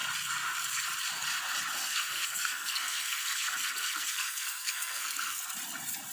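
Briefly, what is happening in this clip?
A pressure washer spraying water, with a steady hiss from the jet throughout.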